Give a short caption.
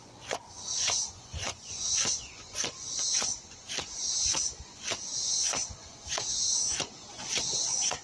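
Deck of tarot cards being shuffled by hand.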